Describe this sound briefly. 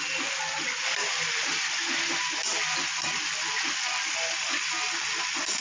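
Food sizzling in a metal wok, with a slotted spoon stirring and scraping against the pan in irregular clinks and knocks.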